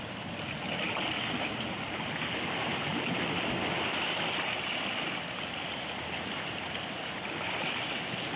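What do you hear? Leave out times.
Small sea waves washing over rocks and shallows.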